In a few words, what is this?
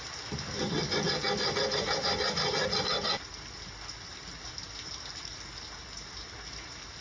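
handling noise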